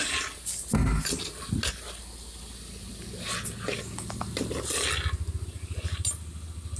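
A spoon stirring and scraping through onions, tomatoes and green chillies in a cooking pot. There is a loud knock against the pot about half a second in, and quick repeated scraping strokes near the end.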